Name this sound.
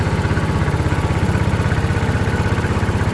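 boat engine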